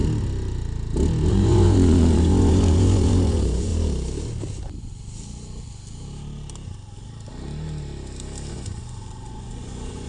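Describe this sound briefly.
Minsk X 250 motorcycle engine revving hard under load as the bike is pushed through deep grass and mud, its rear wheel spinning.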